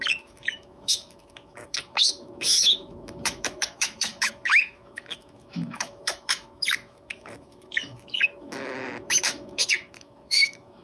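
Budgerigar chattering: a rapid, irregular run of short high chirps and clicks, with a brief scratchy rasp about nine seconds in.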